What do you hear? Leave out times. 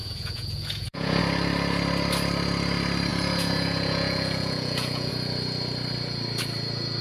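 Insects droning steadily on one high note.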